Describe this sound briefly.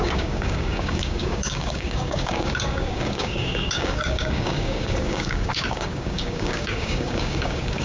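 Close-miked eating: chewing and crunching of fried fish and rice eaten by hand, with many short sharp clicks scattered throughout. A metal spoon clinks against a glass bowl of gravy.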